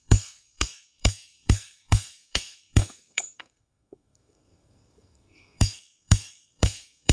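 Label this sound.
wood chopping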